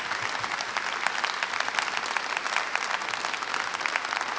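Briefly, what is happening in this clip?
Large audience applauding steadily in a hall.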